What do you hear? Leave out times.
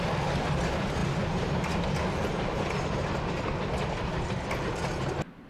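Durango & Silverton narrow-gauge train passing close, its car wheels clattering loudly over the rail joints.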